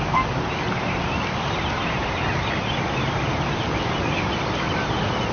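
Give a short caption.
Lakeside ambience: a steady rush of wind and distant traffic.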